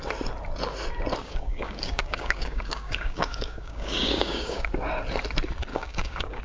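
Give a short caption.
Close-miked biting and chewing of deep-fried, crumb-coated cakes: a dense, continuous run of crisp crunching crackles from the fried crust between wetter chewing sounds.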